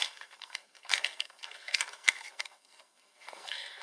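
Clear plastic cricket tub and its hinged lid clicking and knocking against a plastic cricket keeper as live crickets are tipped in. A run of sharp plastic clicks and rattles, the loudest just after the start.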